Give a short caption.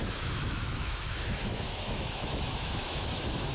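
Steady rush of a tall waterfall, about 50 m high, falling onto rock into a pool, with gusty low rumbling from wind and spray buffeting the microphone.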